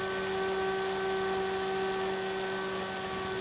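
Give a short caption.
Bixler 3 RC plane's electric motor and pusher propeller running steadily in flight, a steady pitched whine heard through the onboard camera.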